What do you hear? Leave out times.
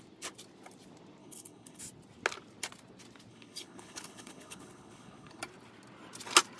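Steel machinist's vise parts and hand tools being handled: irregular metal clinks, knocks and scrapes.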